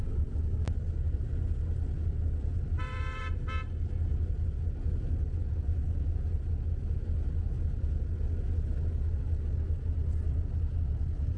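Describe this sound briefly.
A large boat's engine running with a steady low rumble as it moves along.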